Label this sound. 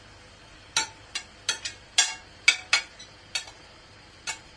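taps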